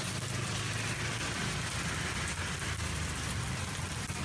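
Hot oil sizzling in a steady hiss as fried sticky rice (xôi chiên) cooks in the pan. A steady low rumble of street traffic runs underneath.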